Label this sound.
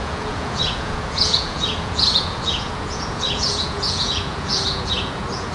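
bird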